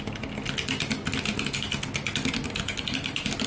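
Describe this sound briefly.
Fast touch-typing on a Ferris Sweep split keyboard with Kailh Choc Brown low-profile tactile switches.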